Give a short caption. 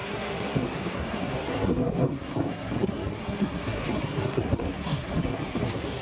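GE ES44C4 diesel-electric locomotive, with its V12 four-stroke engine, running as the freight train rolls slowly toward the listener, giving a steady low rumble.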